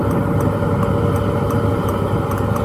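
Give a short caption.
Bunsen burner flame hissing steadily under a beaker of water at the boil.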